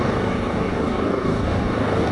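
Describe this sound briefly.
ATV engine running steadily at cruising speed while riding along a paved road.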